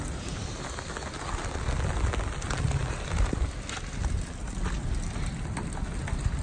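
Steady rain falling, with scattered faint taps.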